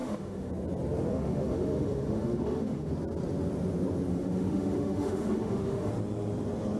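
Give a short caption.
Several motorcycle engines running at low speed in a group, the nearest being the rider's own Yamaha XJ6 inline-four, the pitch rising and falling as throttles open and close. Voices call out now and then.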